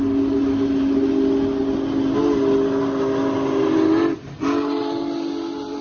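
Union Pacific Big Boy 4014, a 4-8-8-4 articulated steam locomotive, blowing its chime whistle as it passes close by: a long held chord of several tones that breaks off for a moment about four and a half seconds in, then sounds again, over the steady hiss and running noise of the locomotive.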